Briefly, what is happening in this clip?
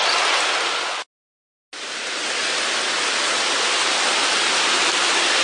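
HO scale model diesel streamliners (Santa Fe F units and PAs) running together on a carpeted oval layout, giving a steady rushing hiss of metal wheels on rail and small motors.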